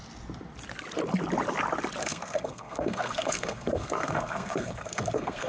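Kayak paddle strokes dipping and splashing in the lake water, picking up about a second in, with irregular small knocks and drips between strokes.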